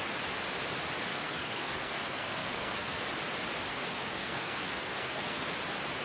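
PFI School Hybrid hybrid rocket engine firing on its static stand: it lights abruptly a fraction of half a second in and then burns with a loud, steady rushing hiss.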